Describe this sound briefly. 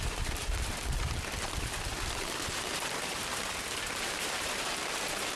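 Hail still falling: a dense, steady patter of small ice pellets striking a wooden deck and patio furniture, full of sharp ticks.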